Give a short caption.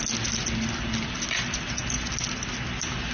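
Caique parrot on its back kicking and tossing a wooden chew toy with a plastic ball, the wooden pieces clicking and rattling together in quick, irregular taps.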